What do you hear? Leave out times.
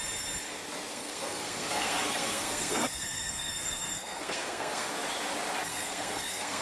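Braher table band saw running and cutting fish. High-pitched squealing tones from the blade come and go over a steady running noise, with a few louder swells.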